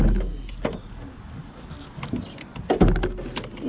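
A heavy Group 49 AGM car battery being handled and lowered into its tray, its case knocking and clunking against the tray and surrounding parts. Two heavier thuds land at the start and about three seconds in, among lighter clicks.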